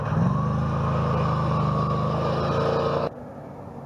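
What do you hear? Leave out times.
Rally truck engines running hard on a gravel stage, their pitch rising and falling with the revs and gear changes.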